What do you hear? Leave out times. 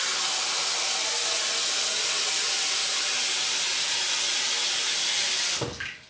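Kitchen faucet running a steady stream of water into a metal pot as it is rinsed.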